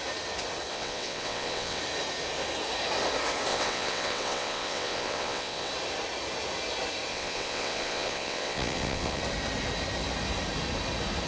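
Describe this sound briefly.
Diesel locomotive air horn sounding for a grade crossing.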